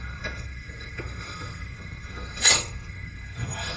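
Metal hand tools being handled: a few faint clicks, then one sharp metallic clink a little past halfway through, as a socket ratchet and bolt are worked on the transmission.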